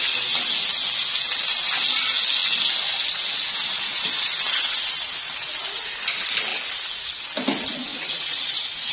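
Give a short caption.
Cutlets deep-frying in hot oil.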